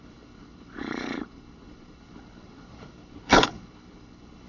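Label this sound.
shotgun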